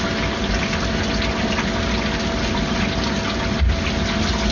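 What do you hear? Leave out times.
Star SR-32J sliding-head CNC lathe cutting metal under flood coolant: a steady hiss of coolant oil pouring over the tooling, with a constant machine hum.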